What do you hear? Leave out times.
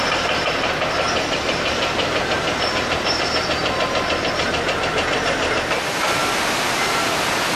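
Water rushing over a dam spillway, with a rapid rhythmic mechanical knocking from an excavator working at the foot of the dam.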